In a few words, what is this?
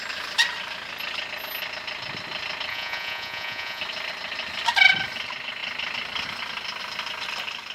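bicycle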